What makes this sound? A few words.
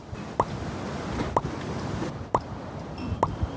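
knock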